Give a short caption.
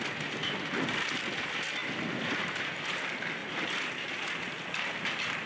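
Excavator's demolition grapple tearing into a brick building: continuous crunching, cracking and clattering of brick and wood debris breaking away and falling, in repeated surges.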